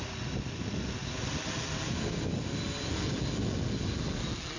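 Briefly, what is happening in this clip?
Octocopter drone's electric motors and propellers running as it flies low.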